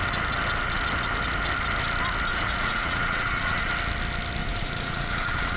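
Ocean surf washing up the beach mixed with wind rumbling on the microphone, a steady unbroken noise.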